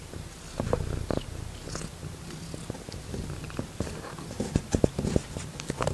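Young kittens purring, a steady low rumble, with scattered short clicks and knocks that come thickest and loudest about four and a half seconds in.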